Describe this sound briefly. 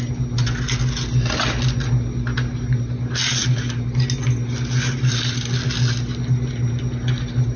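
Thin rusted craft wire being pulled off its coil and wrapped around a fabric-covered candy cane.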